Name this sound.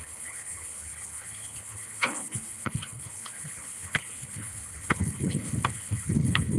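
basketball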